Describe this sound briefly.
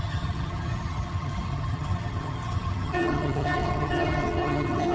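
Decorated freight cars of the CPKC Holiday Train rolling past, a steady low rumble.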